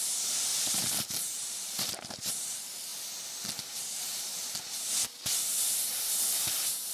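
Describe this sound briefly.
Hoover vacuum's crevice tool sucking dry kidney beans off shag carpet.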